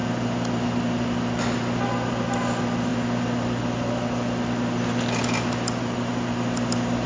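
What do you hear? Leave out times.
Steady low electrical hum with a fan-like hiss from the energised vibration-shaker system.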